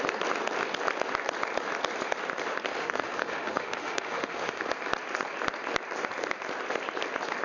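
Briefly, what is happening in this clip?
Audience applauding: dense clapping that breaks out right after the piece ends and carries on steadily, with single sharper claps standing out here and there.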